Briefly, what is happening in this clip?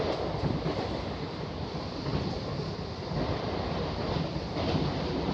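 Inside an Indian Railways EMU local train coach running at about 90 km/h: the steady rumble and rattle of the carriage, with the wheels clattering over rail joints and a few sharper knocks.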